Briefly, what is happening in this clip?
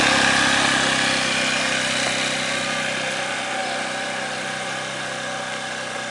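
Small motor scooter engine running close by and pulling away, growing steadily fainter as it goes.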